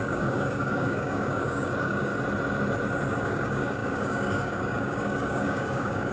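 Steady mechanical hum and hiss with a few fixed tones, no separate knocks or clicks.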